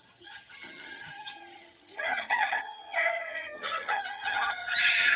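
Rooster crowing: one long, loud crow starts about one and a half seconds in, turns harsh and raspy near the end, and falls in pitch as it fades.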